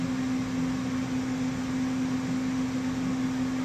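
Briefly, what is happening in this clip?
Steady low electric motor hum from a tumbler cup turner, one even tone throughout.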